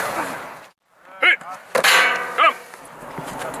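A football player driving into a padded blocking sled: a sharp impact about two seconds in, with a brief metallic clang and ring from the sled's metal frame.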